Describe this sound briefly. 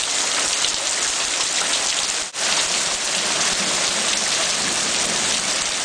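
Heavy hail falling, a steady dense hiss of hailstones hitting the ground.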